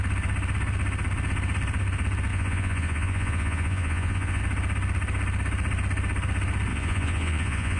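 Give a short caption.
ATV engine running steadily, heard loud and close from the machine's own seat, a constant low hum with no revving.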